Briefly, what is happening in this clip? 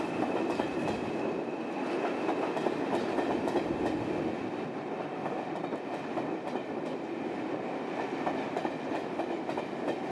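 Diesel-hauled passenger train of Mk1 coaches passing, with a steady rolling rumble and wheels clattering over rail joints and pointwork.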